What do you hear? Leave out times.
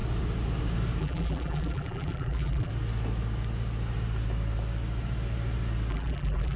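Dongfeng logging truck's diesel engine running steadily at low speed under a full load of acacia logs, a deep even drone. Occasional light clicks and snaps sound over it.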